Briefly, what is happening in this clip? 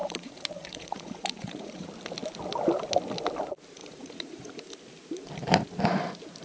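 Muffled underwater sloshing and gurgling of water moving around a handheld action camera.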